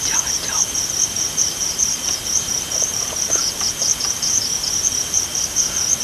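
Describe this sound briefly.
Night chorus of crickets: a continuous high, fast-pulsing trill over a steadier, lower continuous tone.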